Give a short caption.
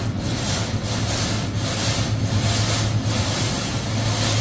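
UR Fog Modular 800 Ajax security fog generator discharging fog in a test.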